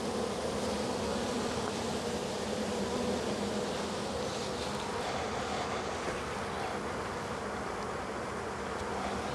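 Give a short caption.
Steady hum of a honey bee swarm, many bees buzzing around the cluster and the hive box.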